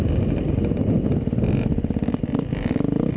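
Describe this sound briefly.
Dirt bike engine running at speed around a motocross track, revving up and down continuously through the corners, heard close from the rider's helmet.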